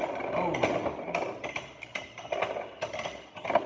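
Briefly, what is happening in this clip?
Beyblade Burst tops spinning and clashing in a clear plastic stadium.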